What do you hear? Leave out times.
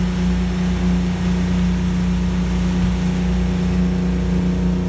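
Boat engine running steadily under way, a constant hum with no change in speed, with the wake's water rushing and hissing alongside.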